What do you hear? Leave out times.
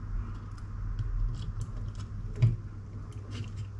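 Small, scattered clicks and taps of a screwdriver and tiny plastic model-kit parts and screws being handled on a cutting mat.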